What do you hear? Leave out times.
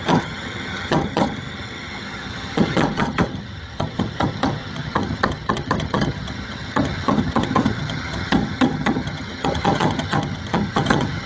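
Quick bursts of sharp taps on a running CRT television's circuit boards, several knocks per burst, repeated again and again: a tap test to find an intermittent bad connection.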